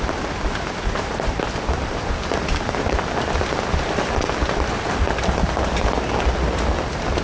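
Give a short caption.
Steady tropical rain falling on foliage and paving, a continuous hiss with many scattered sharp taps of close drops.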